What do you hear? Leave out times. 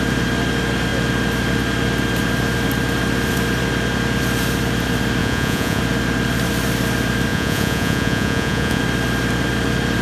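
LS XR3135 compact tractor's diesel engine running steadily, driving a Woodland Mills three-point wood chipper that spins with a steady whine while no brush is yet being fed.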